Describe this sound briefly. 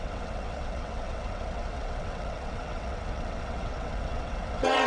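A steady distant rumble.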